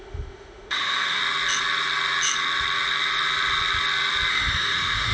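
AR5 tool and cutter grinder switched on about half a second in, its motor and grinding wheel running with a steady high whine, started up to sharpen a drill in a conical grinding jig. Two short clicks come shortly after it starts.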